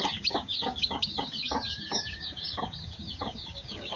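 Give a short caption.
Baby chick peeping: a rapid, continuous run of short high peeps, with scattered small crackles as eggshell and straw are handled.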